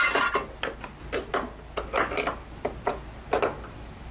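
Adjustable wrench clicking against a cylinder head bolt on a Briggs & Stratton riding mower engine as it is worked on the bolt: a series of irregular, sharp metal clicks.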